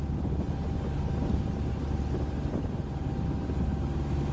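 Boat engine running steadily at a constant pitch, with wind noise on the microphone.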